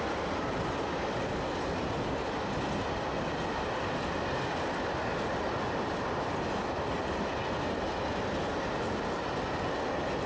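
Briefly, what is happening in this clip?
EMD Class 66 diesel-electric locomotive.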